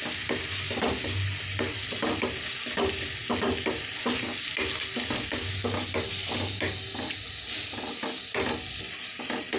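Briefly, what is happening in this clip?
Wooden spatula stirring and scraping scrambled eggs in a steel wok, with many irregular knocks and scrapes of the spatula against the metal. The eggs sizzle steadily underneath as they fry over the gas flame.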